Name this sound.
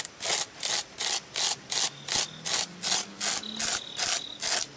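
foam scraping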